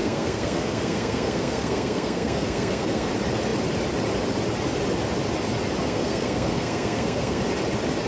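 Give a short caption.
Waterfall rushing: a steady, loud rush of falling water.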